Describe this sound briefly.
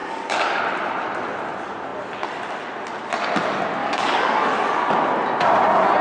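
Ice hockey play in a rink: sharp clacks of sticks and puck over the steady scrape of skates on ice.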